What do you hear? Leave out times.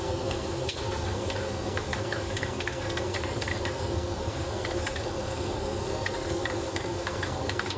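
Spray booth extraction fan running steadily.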